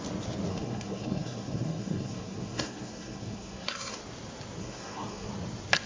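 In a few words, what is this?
thunderstorm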